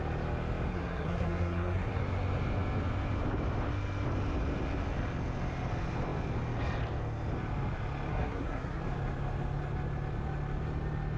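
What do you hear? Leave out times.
Yamaha M-Slaz motorcycle's single-cylinder engine running at a steady speed while riding, under a constant rush of wind and road noise.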